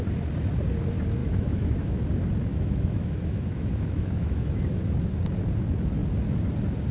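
Steady low rumble of wind on the microphone mixed with Atlantic surf breaking on the beach.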